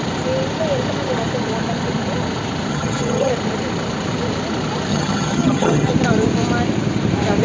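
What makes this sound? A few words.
vehicle horn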